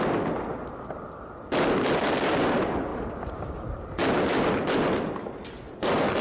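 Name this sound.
gunfire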